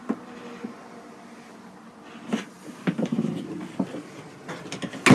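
Motorhome washroom door and fittings being handled: a series of light knocks and clicks, then one loud knock near the end as the door is shut.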